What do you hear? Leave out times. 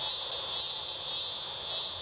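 Male hieroglyphic cicada (Neocicada hieroglyphica) calling.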